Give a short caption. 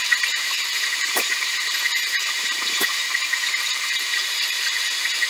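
Harbor Freight mini lathe running while a number 11 twist drill in a tailstock drill chuck is fed into the spinning workpiece: a steady high whine over an even hiss of the drill cutting.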